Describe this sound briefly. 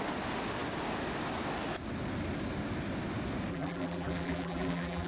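Torrent of floodwater rushing out of the Ladybower Reservoir plughole spillway's arched stone outlet tunnel into the basin below, a steady loud rush. The reservoir is full and overflowing down the spillway.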